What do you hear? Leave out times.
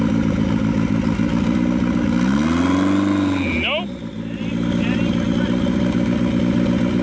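Turbocharged four-cylinder engine of a 1987 Chrysler Conquest running at a steady idle.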